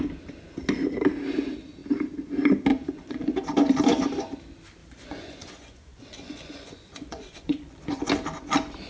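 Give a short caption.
TH400 automatic transmission front pump being lowered into the transmission case over guide pins.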